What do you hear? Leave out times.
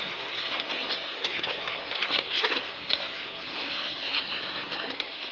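Shallow stream water running over stones, with short splashes and sloshes as hands and booted feet work through the muddy water.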